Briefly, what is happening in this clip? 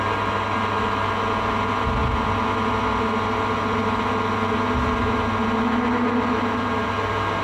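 Machinery running steadily with a constant hum and several steady tones, broken by a few short knocks.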